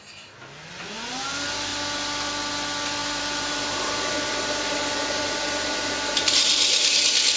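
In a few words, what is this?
disc sander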